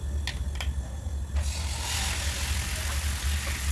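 Beaten egg with chopped vegetables poured into hot oil in a nonstick pan starts sizzling about one and a half seconds in and keeps sizzling. Under it runs a steady low hum, and two light clicks come just before the sizzle.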